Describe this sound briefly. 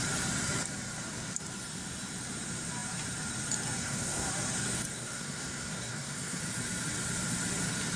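Dental suction hissing steadily.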